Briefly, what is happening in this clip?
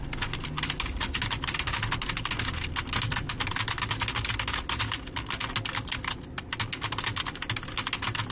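Fast, continuous typing on a computer keyboard.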